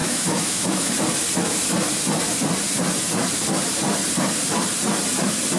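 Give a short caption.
GWR Hall-class 4-6-0 steam locomotive working along the line.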